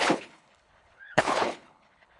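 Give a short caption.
A volley of six shotgun shots aimed at ducks.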